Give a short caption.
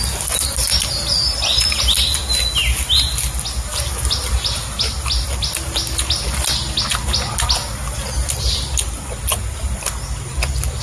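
Close-up chewing of crisp raw vegetables, including yardlong bean and fresh leaves: a steady run of crunches and mouth clicks. Birds chirp in the background.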